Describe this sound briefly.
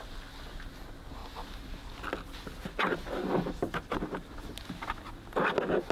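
Handling sounds of a rubber fuel line being held and moved against a generator's plastic housing: soft rustling.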